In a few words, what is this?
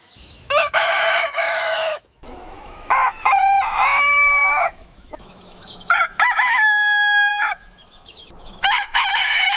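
rooster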